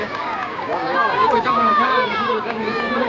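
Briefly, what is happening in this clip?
Many high-pitched voices of women and girls shouting and calling over one another, unintelligible. These are the players and onlookers at a women's football match during play.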